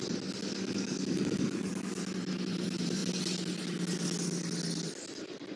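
Road traffic: a passing vehicle's steady engine drone with tyre hiss, sinking slightly in pitch and cutting off about five seconds in.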